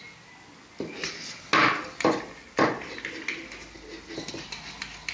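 Plastic micro-drip irrigation tubing and a small plastic fitting handled in gloved hands: a few sharp plastic clicks and knocks about one and a half to two and a half seconds in, the loudest about one and a half seconds in, then light ticking and rubbing.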